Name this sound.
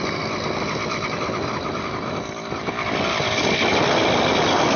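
small motor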